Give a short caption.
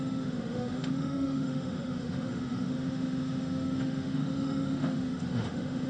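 JCB backhoe loader's diesel engine running steadily, its pitch sagging briefly now and then as the hydraulics take load while the backhoe digs. A few sharp knocks of the bucket against earth and stone cut through it.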